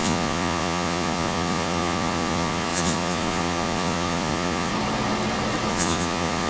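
A few light clicks of small screws and nuts being handled on a workbench, over a steady background hum.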